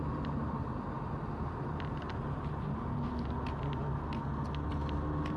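Steady low rumble of a moving vehicle, engine and road noise, heard from inside the cabin, with faint voices in the background.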